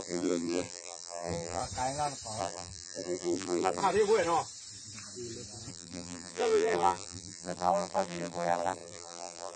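Men talking in short, broken phrases over a steady background hiss.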